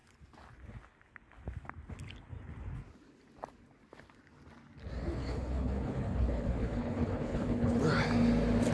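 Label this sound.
footsteps, vehicle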